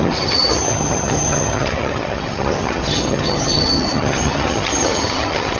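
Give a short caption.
Train's steel wheels squealing on curved track, a string of short high-pitched squeals over a steady rumble, with clicking as the wheels pass over rail joints.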